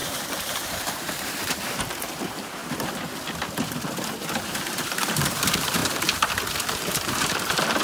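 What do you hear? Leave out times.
Water gushing out of a fish-transport tank down a chute into a pond, a loud steady rush and splash, as live tench are released.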